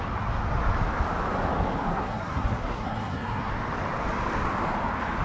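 Wind rushing over a helmet-mounted camera's microphone while riding a bicycle, with a hiss of road and tyre noise that swells twice.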